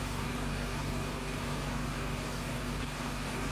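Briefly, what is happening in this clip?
Fire engine's engine running steadily to drive its pump, a constant low drone under the hiss of hose streams.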